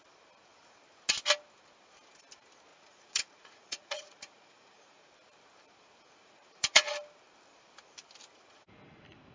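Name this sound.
nuts and socket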